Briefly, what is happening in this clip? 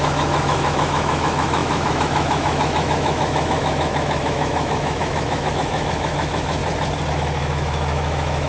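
Peterbilt semi truck's diesel engine idling steadily.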